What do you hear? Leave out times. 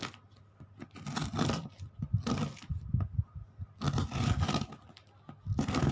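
A cardboard parcel being opened: scissors cutting through packing tape and cardboard, with tape tearing and the box rustling, in about eight separate bursts.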